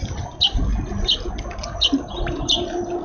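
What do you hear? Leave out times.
Small birds chirping.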